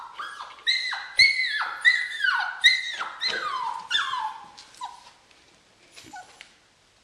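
Rough collie puppies crying with high-pitched whines, each call falling in pitch, about two a second, fading out after about five seconds as the puppies fall quiet.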